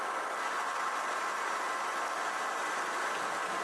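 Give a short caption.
Snack-food extrusion line machinery running steadily: a constant mechanical hum with a few steady tones in it, unchanging throughout.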